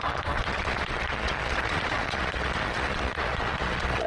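Audience applauding in a large sports hall, a steady patter of many hands with sharp single claps standing out. It begins as a loud group shout breaks off at the very start.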